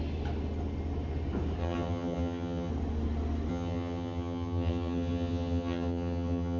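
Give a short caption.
Volvo hydraulic excavator working close by.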